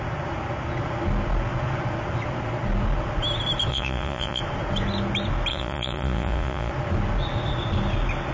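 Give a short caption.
Bird calls.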